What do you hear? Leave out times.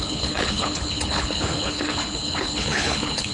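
A steady, high night-insect chorus of crickets, with scattered short clicks and crunches from a person chewing grilled frog.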